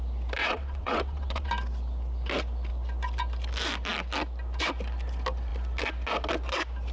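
Duct tape being pulled off the roll in a string of short, irregular rips as it is wrapped around a cinder block.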